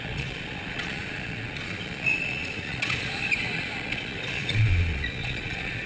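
Badminton rally on an indoor court: a couple of sharp racket-on-shuttlecock hits about three seconds in, short shoe squeaks on the court mat, and a dull thump of footfalls a little later, over a steady hall hum.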